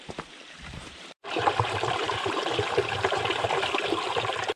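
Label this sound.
stream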